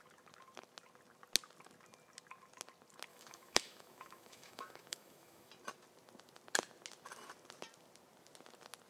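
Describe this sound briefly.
Wood campfire crackling.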